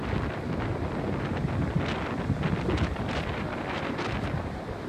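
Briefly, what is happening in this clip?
Typhoon-force wind gusting and buffeting the microphone in a heavy low rumble, with driving rain on the wet street.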